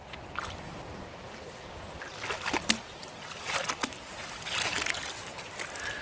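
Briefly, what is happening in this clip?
A fishing magnet hauled up through canal water on its rope, sloshing and splashing as it comes to the surface.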